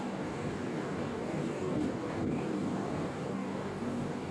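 Passenger train coach heard from inside as it rolls slowly through a station: a steady low rumble, with two brief knocks about two seconds in.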